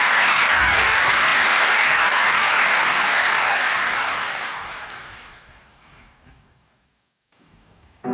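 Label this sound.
audience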